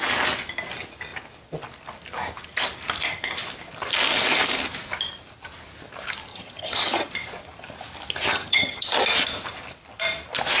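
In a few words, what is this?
slurping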